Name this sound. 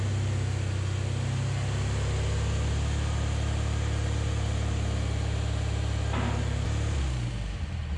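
tractor engine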